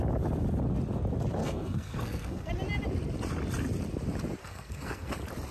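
Wind buffeting a phone microphone, with handling rustle and choppy bay water washing against a rocky shoreline; a short voice cuts in about two and a half seconds in.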